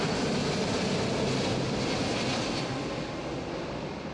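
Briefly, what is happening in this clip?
Boeing 747-400's four General Electric CF6-80C2 turbofan engines on final approach, the airliner passing low overhead with landing gear down.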